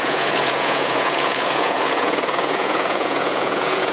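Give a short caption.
Rally-raid cars running flat out along a dirt stage, their engines loud and continuous, over a steady engine drone that holds an unchanging pitch.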